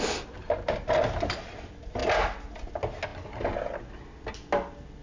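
The plastic drip tray of a Jura Impressa F50 Classic espresso machine being slid out and handled, with a series of irregular clunks and rattles. The tray is full of descaling solution and is being emptied during the descaling cycle.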